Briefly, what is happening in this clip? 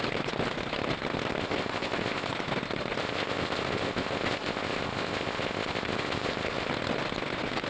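Heavy rain pattering densely and steadily on a tent's fabric, heard from inside the tent.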